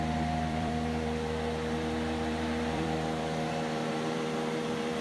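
Robatel DC160CC decanter centrifuge running steadily at speed, belt-driven by a 10 hp electric motor: a steady whine of several held tones over a loud hiss. The deep hum beneath it fades about two-thirds of the way through.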